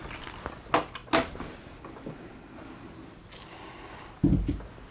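Handling of a 3D-printed clock's pendulum as it is lifted off the clock: a few sharp plastic clicks and knocks, then a heavier low thump about four and a half seconds in.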